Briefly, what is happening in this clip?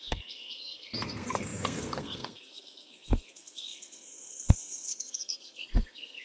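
Birds chirping and singing throughout, with a few sharp knocks as small pebbles are set down.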